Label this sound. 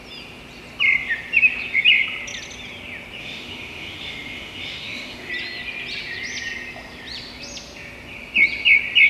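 bird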